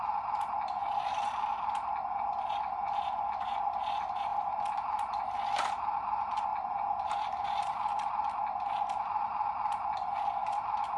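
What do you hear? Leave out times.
Small electric motor and plastic gearbox of a radio-controlled toy dump truck whining steadily at one pitch, with scattered clicks and rattles from the gears.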